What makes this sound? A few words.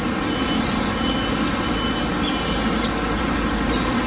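bird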